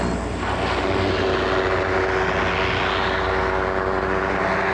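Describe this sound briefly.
Propeller engines of the Goodyear Zeppelin NT airship Wingfoot One running.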